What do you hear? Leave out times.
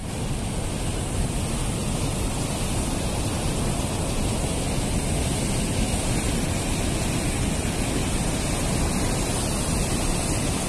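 Rushing of a swollen, muddy river in flood: a steady noise of fast water.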